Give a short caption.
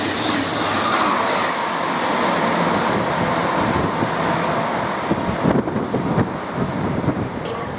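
Eurostar Class 373 (e300) high-speed electric train passing through a station without stopping.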